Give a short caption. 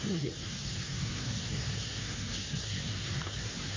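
Minced meat (keema) sizzling steadily as it fries in oil in a wok during browning, stirred with a spoon.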